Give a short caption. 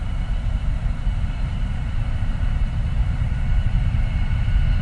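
Diesel-hauled Pacific National freight train approaching and passing.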